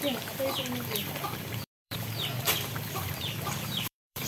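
Chickens clucking, with short high chirping calls repeating several times a second, broken by two brief gaps of silence.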